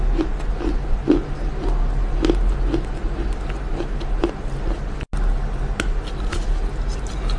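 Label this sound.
chewing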